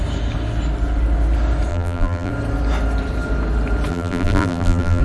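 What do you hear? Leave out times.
Low, steady rumbling drone with a faint high tone held above it, and a few soft ticks.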